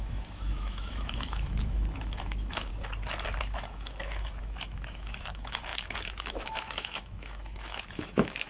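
Plastic courier mailer bag crinkling and rustling in irregular crackles as it is cut open and handled, with one sharper knock near the end.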